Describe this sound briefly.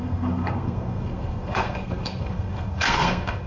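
A battery being slotted into the side compartment of a Trimble robotic total station: a click.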